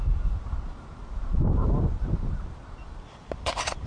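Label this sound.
camera handling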